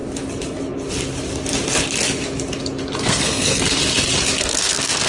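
Thin plastic disposable food glove crinkling and rustling as it is handled, growing louder over the last couple of seconds.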